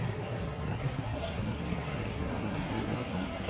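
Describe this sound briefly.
Steady city street traffic noise: motor vehicles running, a low continuous rumble with a few faint brief higher notes.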